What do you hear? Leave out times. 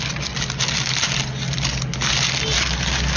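Plastic packaging rustling and crinkling in irregular bursts as a plastic courier mailer, small zip-lock bags of beads and bubble wrap are handled, over a steady low hum.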